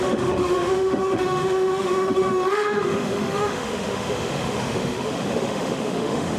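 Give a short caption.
Narrow-gauge steam train running, heard from on board: a steady rumble with wheels clicking over rail joints.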